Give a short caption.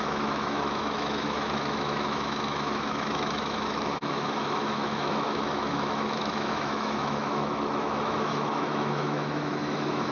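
Eurocopter EC145 twin-turbine helicopter running with its rotor turning: a steady turbine whine over the rotor's noise.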